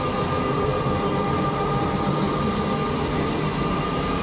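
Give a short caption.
Rotary hot-water extraction carpet cleaner running on carpet: its spinning head and the hose suction make a steady drone with a constant high whine.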